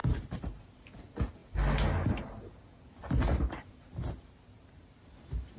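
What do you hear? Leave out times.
A cat playing with a wand fishing toy on a bed: a string of soft thumps and knocks with a brief rustle of bedding.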